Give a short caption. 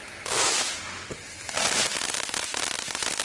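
Ground fountain firework burning: a steady spraying hiss with many small crackling pops.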